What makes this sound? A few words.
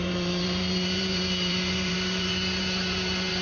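chainsaw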